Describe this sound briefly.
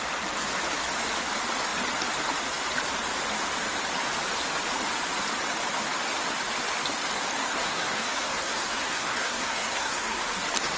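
Creek water running, a steady even rush, with a few brief sharp clicks here and there.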